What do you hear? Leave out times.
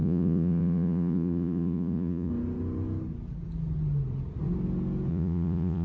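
Engine and exhaust of a 1973 Camaro restomod heard from inside the cabin while driving. It runs steady.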